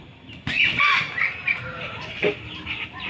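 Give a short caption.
Chickens in a yard.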